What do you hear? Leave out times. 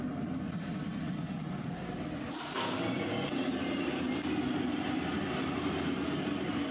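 Moong dal bhaji deep-frying in a large kadhai of hot oil, under a steady low rumble.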